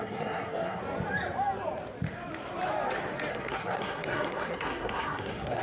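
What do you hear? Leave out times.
Several people's voices talking and calling over one another at a football ground.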